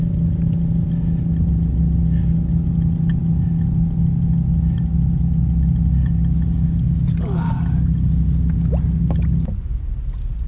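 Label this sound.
hum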